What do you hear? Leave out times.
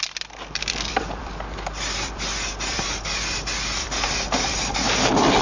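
Aerosol spray-paint can being shaken.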